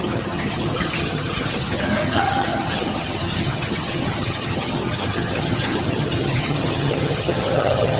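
An overhead shower head running: a steady spray of water hissing.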